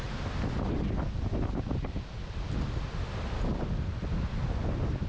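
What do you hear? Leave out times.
Ocean surf washing onto a sandy beach, with strong wind buffeting the microphone.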